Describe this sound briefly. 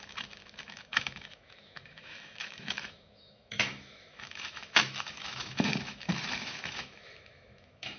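A clear plastic bag wrapped around a cardboard parcel crinkling and rustling as it is handled, in irregular bursts of crackles.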